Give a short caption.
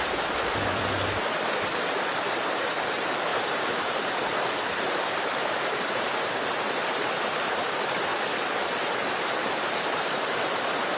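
Shallow stream water rushing and splashing over stones in a riffle below a waterfall, steady throughout.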